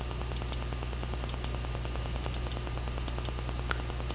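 Computer mouse clicking, faint: a short double tick of press and release about once a second as frames are stepped through, over a steady low electrical hum.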